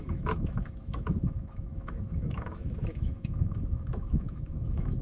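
Wind rumbling on the microphone aboard an open fishing boat, with scattered small knocks and clicks of gear being handled on the deck.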